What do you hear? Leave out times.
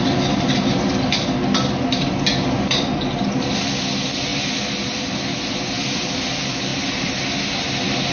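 A metal ladle clinks and scrapes repeatedly against a steel wok while food sizzles in hot oil.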